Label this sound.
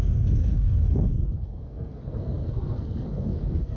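engine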